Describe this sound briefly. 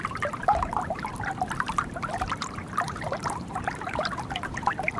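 Flowing water trickling and babbling steadily, an unbroken run of small splashes and gurgles.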